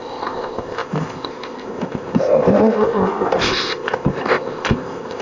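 Honey bees buzzing around an opened hive, a steady hum with one bee passing close by with a wavering pitch about two and a half seconds in. A few sharp knocks, the loudest about four and a half seconds in.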